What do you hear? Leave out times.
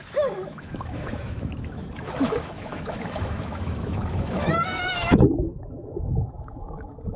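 Water in a swimming pool heard through a waterproof camera dipped below the surface: muffled rushing, gurgling and bubbling with small knocks.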